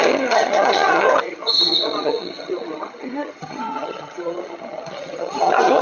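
A man's voice talking that cuts off abruptly about one and a half seconds in, followed by quieter open-air football-pitch sound: distant players' voices and a brief high steady referee's whistle. The voices grow louder again near the end.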